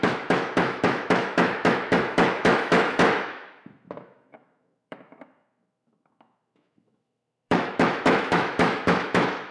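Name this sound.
rubber mallet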